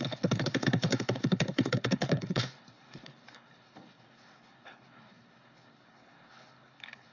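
Computer keyboard typing in a fast burst for about three seconds, ending in one sharper keystroke, then a few faint scattered clicks.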